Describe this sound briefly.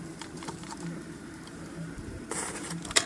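Scattered clicks and taps from hands handling a nitro RC buggy's chassis and linkages.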